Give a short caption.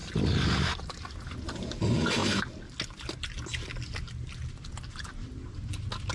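Raccoons eating soft mashed food from a glass dish: wet chewing and lapping with many small clicks, and a few louder short bursts along the way.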